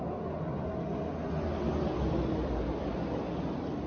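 A pack of NASCAR Cup Series stock cars' V8 engines running at speed on the oval, a dense, steady engine noise with a slight fall in pitch.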